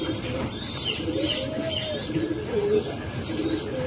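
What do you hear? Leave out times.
Domestic pigeons cooing repeatedly in low, rounded calls.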